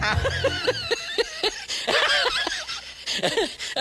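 A person laughing hard in a long run of high-pitched bursts, loudest about halfway through.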